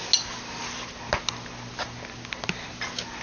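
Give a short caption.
Scattered sharp clicks and small taps over a faint steady hum.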